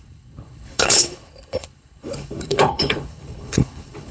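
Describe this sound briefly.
Irregular metallic clicks, knocks and clatter of hand tools and brake parts being handled at a BMW 325i's front brake disc and caliper bracket during a brake pad change.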